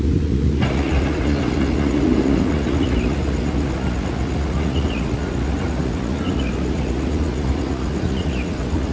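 Steady low engine rumble, slowly fading, with a few faint bird chirps.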